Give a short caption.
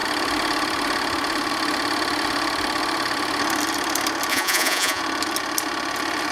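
8mm film projector running with a steady mechanical whirr and fast clatter.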